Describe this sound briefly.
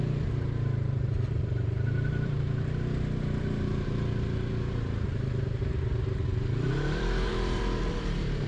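UTV engine running under load.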